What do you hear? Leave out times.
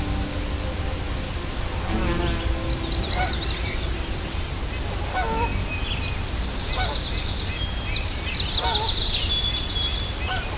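Wild birds calling: a scattered series of short honking calls, with bursts of higher trilled chirps from small birds, over a steady low rumble.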